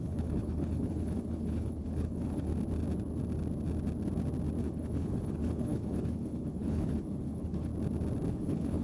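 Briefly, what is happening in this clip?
Steady low rumble of a Boeing 737-800 cabin in the climb after takeoff: its CFM56-7B turbofan engines and the airflow over the fuselage, heard from a window seat by the wing.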